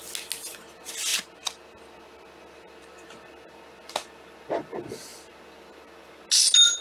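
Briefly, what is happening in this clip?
Trading cards and plastic card holders being handled: soft scrapes and small clicks, a few more a little later.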